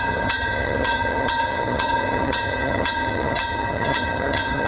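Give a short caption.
Finnish Dv12 diesel-hydraulic locomotive, with its SACM MGO V16 four-stroke engine, running as it rolls slowly past close by, with a low, even pulsing rumble.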